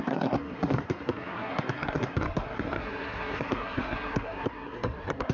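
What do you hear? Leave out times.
A big fireworks barrage.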